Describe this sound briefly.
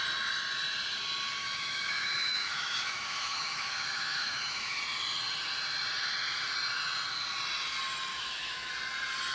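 HO-scale DCC-equipped diesel locomotive running on the track under DC power, giving a steady whine made of several high tones that waver up and down.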